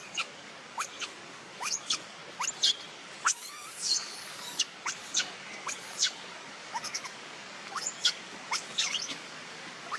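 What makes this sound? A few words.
baby monkey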